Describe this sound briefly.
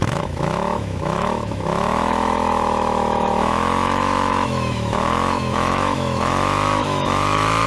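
Kymco AK 550i maxi-scooter's parallel-twin engine heard through a new Akrapovic carbon twin-outlet exhaust, revved while standing. From idle.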